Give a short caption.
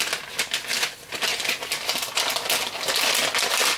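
Plastic and foil MRE ration packaging crinkling and crackling as it is handled, in irregular bursts with a couple of quieter pauses.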